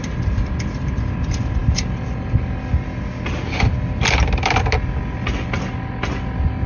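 Scattered sharp metallic clicks, with a quick run of brighter clinks about three and a half to four and a half seconds in, over a steady low background rumble.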